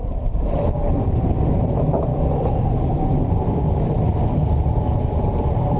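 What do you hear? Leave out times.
Honda outboard motors running.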